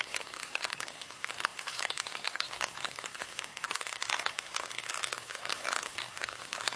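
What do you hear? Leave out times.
Rain pattering on an umbrella held over the microphone: a dense, irregular crackle of drops.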